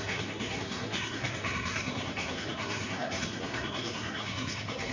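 An engine idling steadily with a fast, even beat.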